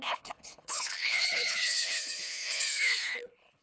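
A newborn baby crying: a few short cries, then one long wail that falls in pitch as it ends. A faint short beep sounds every couple of seconds.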